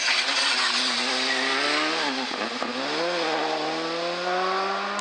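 Škoda Fabia rally car's engine under hard acceleration. The pitch drops briefly about halfway through, then climbs steadily, over a rushing noise that is strongest in the first second or two.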